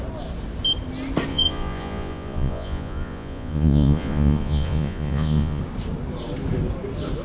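Low rumble of wind and wheels rolling slowly over paving stones, with indistinct voices of people talking nearby and two short high beeps about a second in.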